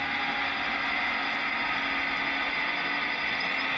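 Radio-controlled Liebherr 946 model hydraulic excavator driving on its tracks: a steady mechanical whir of its hydraulic pump and gear-driven track drives.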